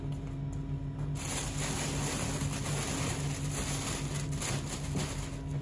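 Thin black plastic bag rustling and crinkling as clothes are pushed down into it, starting about one and a half seconds in, with a couple of sharper crackles near the end.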